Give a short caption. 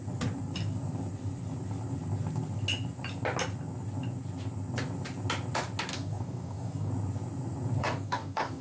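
Steady low rumble of gas burners heating an iron tawa and a steel pot.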